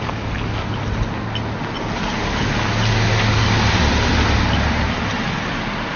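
An SUV drives past close by and on ahead, its engine hum and tyre noise swelling to a peak about halfway through, then fading as it pulls away.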